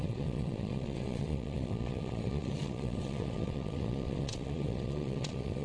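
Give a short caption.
Cabin noise of a jet airliner rolling out on the runway after landing: a loud, steady rumble from the engines and wheels, with ground spoilers raised for braking.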